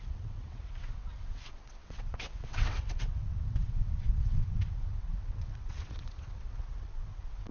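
Footsteps of a disc golf run-up and throw on a turf tee pad, with a cluster of quick scuffs about two and a half seconds in. A low rumble on the microphone runs underneath and is heaviest just after the throw.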